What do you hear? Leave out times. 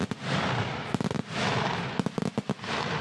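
Daytime fireworks display.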